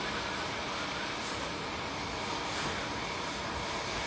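Steady, even rushing noise of open-air city ambience heard from a high floor, with distant traffic blended into one wash and no distinct events.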